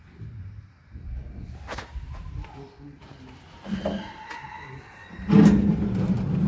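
A sheet-metal electrical cabinet door being handled and opened. A short squeak comes a few seconds in, then the loudest part, a metallic scraping clatter of about a second and a half.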